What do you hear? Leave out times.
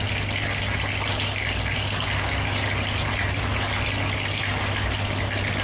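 Homemade tiered tabletop water fountain running: thin streams of water trickling and splashing steadily from bowl to bowl into the basin, fed by a small submersible pump. A low steady hum sits underneath.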